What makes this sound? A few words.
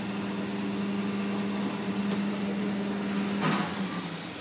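garbage truck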